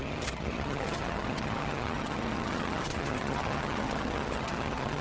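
FPV quadcopter in flight: a steady, loud rush of wind and propeller noise on its microphone, with scattered sharp clicks and a faint motor hum that comes and goes.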